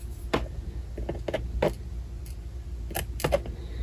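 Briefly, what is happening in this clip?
Scattered faint clicks and taps of small hobby tools and plastic parts being handled on a work table.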